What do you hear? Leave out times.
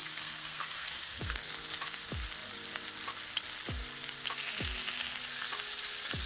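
Pork belly slices sizzling as they fry on a griddle pan over a gas burner.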